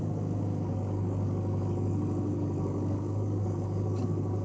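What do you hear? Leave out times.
An engine idling steadily, with a steady low hum.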